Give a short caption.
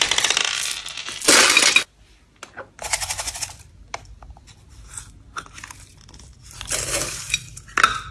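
Hard plastic toy cases handled and clicked open by hand, knocking against each other in a clear bowl: irregular clacks, clicks and crackling, scraping rustles.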